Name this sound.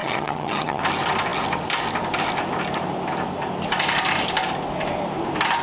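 ratchet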